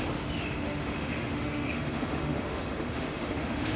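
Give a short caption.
Concrete mixer truck's diesel engine running steadily as the truck drives slowly.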